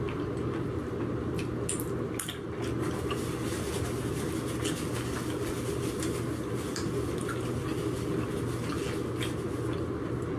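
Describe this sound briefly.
Close-up eating sounds: chewing, mouth smacks and short crisp clicks as fried chicken and corn on the cob are picked apart and eaten. The clicks come at irregular moments over a steady low hum.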